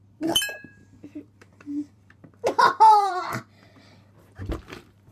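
A girl laughing about two and a half seconds in, the loudest sound. Around it come clicks and crackles of a plastic water bottle being handled and opened, including a sharp click about half a second in.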